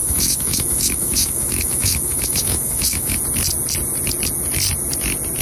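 Cicadas buzzing: a steady high-pitched drone with irregular louder pulses, about two or three a second.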